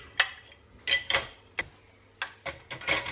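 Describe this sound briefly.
Dishes and metal spoons knocking and clinking against the wire racks and plastic cutlery basket of a Comfee countertop dishwasher as it is loaded: irregular clatters, some louder than others.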